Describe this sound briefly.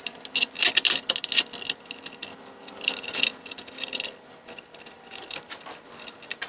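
Scattered light clicks and taps of small metal parts being handled and fitted, as the choke solenoid and its linkage are put back onto a Johnson 15 HP outboard.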